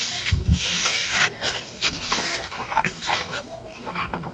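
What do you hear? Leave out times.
A wad of plastic wrap rubbed back and forth over damp decoupage paper on a wooden board.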